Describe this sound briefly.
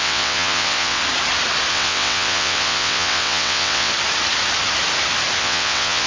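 Water from an ornamental fountain's jets falling and splashing steadily into its basin, a fairly faint, even splashing hiss with no change.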